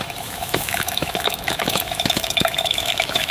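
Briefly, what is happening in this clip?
Water poured in a thin stream over ground coffee in a paper filter, brewing pour-over coffee.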